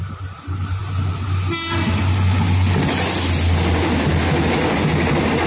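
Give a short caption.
Passenger train approaching and passing close by at speed.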